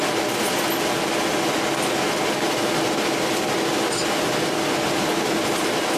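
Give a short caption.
Steady hum with a fixed pitch inside the passenger cabin of a moving AKSM-84300M (BKM 84300M) tram, from its electrical drive and ventilation equipment.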